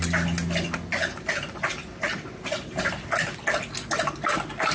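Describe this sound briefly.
Black Labrador eating from a raised plastic bowl.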